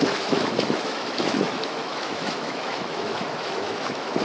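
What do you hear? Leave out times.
Rushing white water of river rapids around a pirogue, a steady noise with irregular splashes and slaps against the boat.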